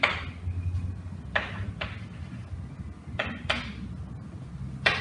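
Chalk writing on a blackboard: about six short scratchy strokes and taps, irregularly spaced, over a low steady room hum.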